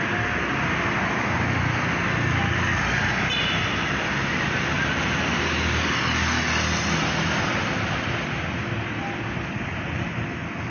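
Road traffic noise from engines and tyres on a city street, with a vehicle passing, loudest about five and a half to seven and a half seconds in.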